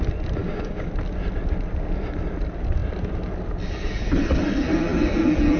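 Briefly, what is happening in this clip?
2016 Specialized Stumpjumper Comp 6fattie mountain bike being ridden on a dirt trail: a steady low rumble of tyres on the trail and wind buffeting the microphone, with occasional sharp clicks.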